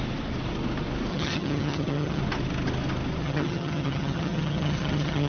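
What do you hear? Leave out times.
Fishing boat's engine running at a steady idle hum, with a couple of brief clicks.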